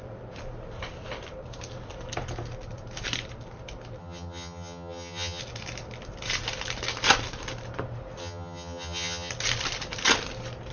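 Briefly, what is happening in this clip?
Trading card pack wrappers being torn open and crinkled, with the packs and cards handled: many short rips and crackles coming and going.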